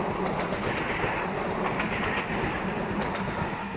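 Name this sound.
train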